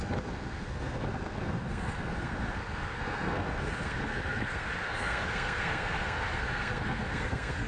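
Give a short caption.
Steady, loud wind rush over the microphone of a camera on a racing bicycle moving at speed.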